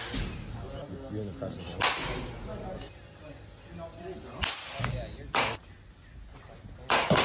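Baseball bat hitting balls in a batting cage: six sharp cracks spaced a couple of seconds apart, two of them close together near the end.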